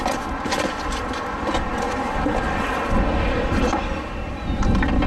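Cardboard boxes being handled and pushed into place, with scattered knocks and scrapes at irregular times.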